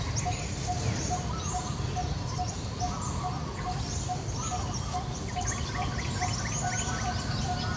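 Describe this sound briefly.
Many small birds chirping and twittering.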